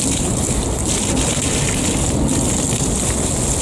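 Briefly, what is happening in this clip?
Watering can pouring a steady stream of water onto sweetcorn plants and the soil, a continuous splashing hiss.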